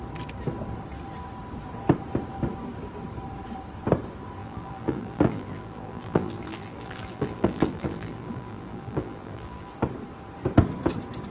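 Distant aerial fireworks bursting: sharp bangs at irregular intervals, some in quick clusters, the loudest near the end. Under them runs a steady high-pitched chorus of night insects.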